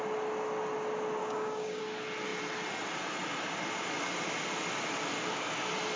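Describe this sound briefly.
Hoover WindTunnel upright vacuum cleaner running on a shag carpet, a steady motor whine over the rush of air.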